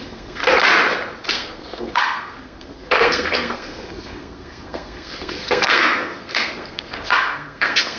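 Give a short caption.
Loaded barbell and rubber bumper plates clattering and knocking on a lifting platform: a string of separate sharp knocks and clanks.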